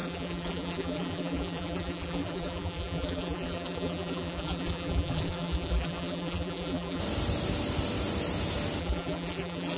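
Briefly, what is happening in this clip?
Single-arm 360-degree automatic car wash spraying water: a steady hiss of spray over a constant machine hum.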